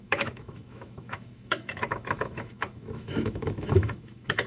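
Irregular light clicks and small taps from hands working the bar-mounting nuts on a Greenworks 80V cordless chainsaw's plastic side cover, after the chain has been tensioned.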